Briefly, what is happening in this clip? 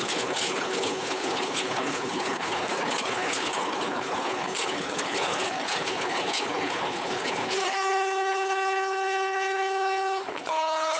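Diesel locomotive horn blowing over the steady running noise of the locomotive and its wheels on the rails.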